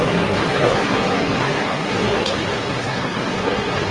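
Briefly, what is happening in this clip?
Heavy downpour: a dense, steady hiss of rain falling on tiled roofs, with a few sharp ticks.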